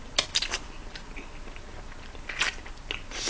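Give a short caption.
Close-miked chewing and biting of food, with irregular wet mouth smacks and small clicks.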